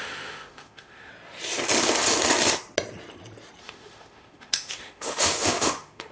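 A person slurping stir-fried instant noodles from chopsticks: a short slurp at the start, a long loud slurp about one and a half seconds in, and another near the end.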